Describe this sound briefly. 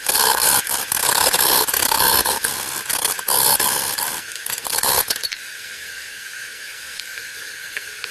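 Valve being hand-lapped into its seat in a BSA A70L Lightning's alloy cylinder head.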